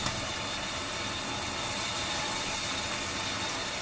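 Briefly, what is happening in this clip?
Steady mechanical hum and hiss.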